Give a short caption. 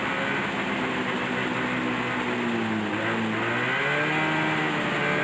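1973 Arctic Cat Panther 440 snowmobile's fan-cooled two-stroke engine running with the hood open, revved up and down over and over by hand on the throttle.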